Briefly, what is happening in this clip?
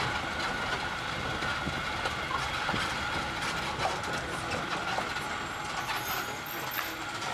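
Open-air resort tram running along paved paths: the vehicle's steady drone with a high steady tone over it, plus scattered rattles and knocks.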